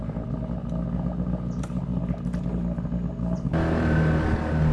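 1987 8 hp Evinrude two-stroke outboard running steadily at low throttle, then opened up and getting louder about three and a half seconds in as the jon boat gets under way.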